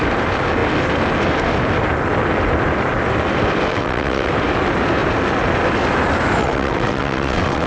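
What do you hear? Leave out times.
Wind rushing over the microphone together with a Honda motorbike's small engine and tyres running steadily at low road speed.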